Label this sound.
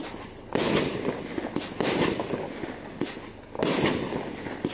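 firework barrage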